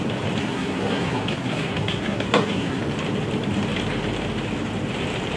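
Steady rain falling on the glass roof and windows of a conservatory, with one small sharp tap a little before halfway.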